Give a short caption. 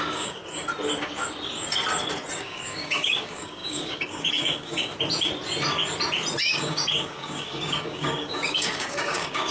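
Caged finches chirping: a dense, unbroken run of short, quick chirps and call notes.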